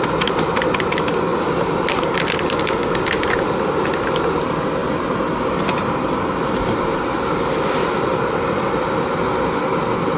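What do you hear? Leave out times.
A steady rushing noise throughout, with light clicks and rattles from coffee-making gear being handled.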